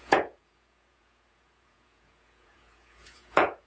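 Two steel-tip darts, Red Dragon Peter Wright Snakebite 3s, striking a bristle dartboard about three seconds apart. Each one lands with a single sharp thud.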